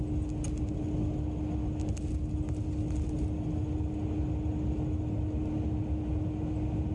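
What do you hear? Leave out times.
Hino Selega coach (QRG-RU1ASCA) running at a steady speed.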